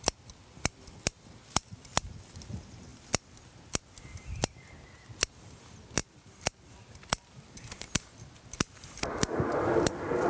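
Bonsai pruning scissors snipping twigs and shoots off a Japanese maple: about fifteen short, crisp cuts at an uneven pace, one or two a second. A louder rushing noise comes up near the end.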